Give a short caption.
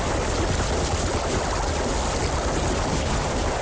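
Dense, steady rushing of river water, with no distinct shots standing out.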